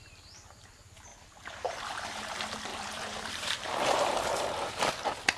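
Water splashing and streaming off whole ducks as they are lifted out of a large wok of steaming scalding water, the step that loosens the feathers for plucking. It starts about one and a half seconds in, is loudest around the middle, and ends with a few sharp wet slaps.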